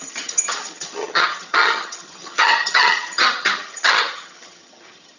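Irish setter barking in play, a run of short barks over about four seconds.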